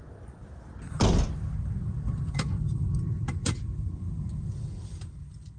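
A kei van's rear hatch slammed shut once, a single loud bang about half a second in. A low rumble follows, with a few light clicks.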